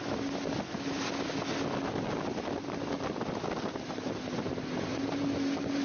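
Wind buffeting the microphone and water rushing past a fast-running patrol boat, over the steady drone of its engines at high speed.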